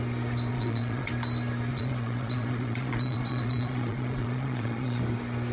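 Steady low hum, over which an RC transmitter's buttons give a few short high-pitched beeps and light clicks as its channel-mix setting is changed.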